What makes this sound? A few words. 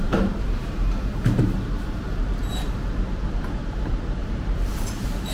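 cordless drill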